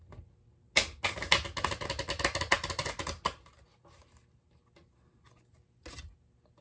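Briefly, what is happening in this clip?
A deck of Kipper fortune-telling cards being shuffled by hand.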